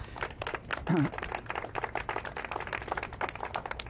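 A small crowd clapping, a scattered round of applause, with a brief voice about a second in.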